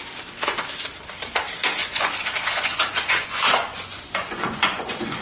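Irregular rustling, crinkling and light clicks of small items being handled, with no steady rhythm.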